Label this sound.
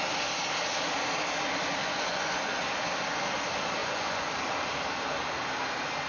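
jet engine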